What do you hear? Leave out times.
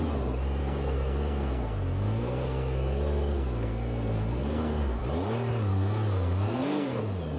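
Triumph Explorer XCa motorcycle's three-cylinder engine riding along a rough trail.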